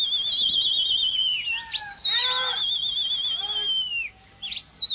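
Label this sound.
whistle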